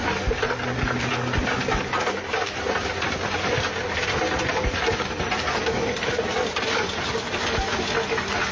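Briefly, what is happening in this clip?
Tractor-mounted rotavator tilling stony ground: the tractor engine runs steadily under load while stones clatter and knock continuously against the spinning rotor.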